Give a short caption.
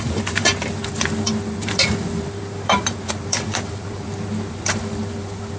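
A spoon lightly knocking and clicking against a stainless steel bowl and a plate as noodle salad is scooped out and served: half a dozen scattered light taps over a faint low hum.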